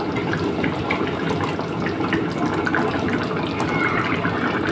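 Thin tomato-onion curry gravy simmering in a metal kadhai, bubbling steadily with many small pops.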